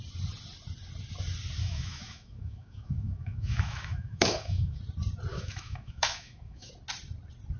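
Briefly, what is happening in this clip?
Handling noise on a handheld phone's microphone.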